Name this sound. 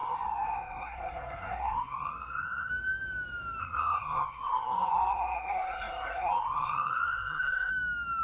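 fire engine siren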